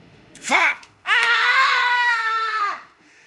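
A person's voice: a short yelp about half a second in, a click, then a loud drawn-out high-pitched wail lasting about a second and a half that dips in pitch as it ends.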